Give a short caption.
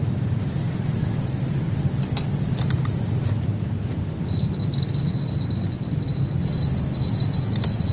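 Insects chirring steadily over a low outdoor rumble.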